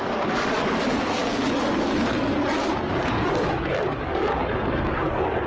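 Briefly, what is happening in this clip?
F-15J fighter's twin turbofan jet engines running in afterburner through a banking display turn: a loud, continuous jet rumble.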